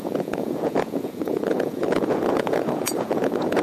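Wind buffeting the microphone throughout, with a single sharp, ringing click about three seconds in: a golf driver striking a teed ball.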